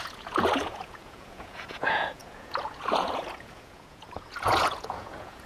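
A hooked saratoga thrashing at the surface beside a kayak, water splashing in about five short bursts.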